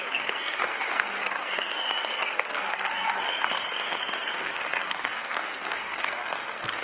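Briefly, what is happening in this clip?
Audience applauding steadily, with scattered high-pitched cheers above the clapping.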